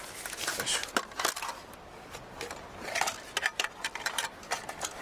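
Handling of an aluminium mess tin: a fabric mesh pouch rustling as the tin is drawn out, then light metallic clicks and clinks as its lid is taken off over a wire rack inside.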